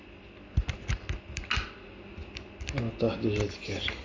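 Sharp clicks and taps of multimeter probe tips against the switch's metal pins and the circuit board, about half a dozen in quick succession in the first half.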